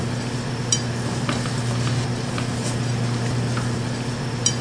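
A spoon clicking and scraping against a glass mixing bowl while cookie dough is scooped onto a metal baking sheet: a few faint clinks, the sharpest near the end, over a steady low hum.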